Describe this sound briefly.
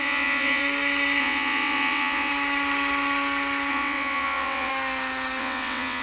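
Dremel rotary tool with a hole-cutting bit running at high speed, a steady whine whose pitch sags briefly several times as the bit loads up cutting a port hole in the center console.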